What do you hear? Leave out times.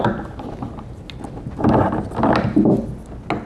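Clicking and rattling of the Power-Pole Micro anchor's mounting hardware as a bolt is dropped through the bracket and screwed in by hand. The sounds come in a few short clusters.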